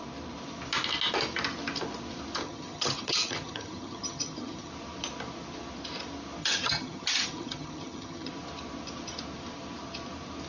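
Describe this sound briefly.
Wire cutters snipping through component leads on a circuit board.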